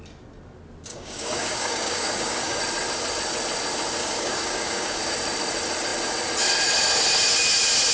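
Bench band saw switched on about a second in, its motor coming up to speed and then running steadily with a whine. About six and a half seconds in it grows louder and harsher as the blade cuts into the wood at a 45-degree bevel.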